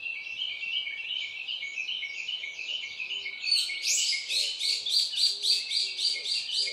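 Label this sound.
songbird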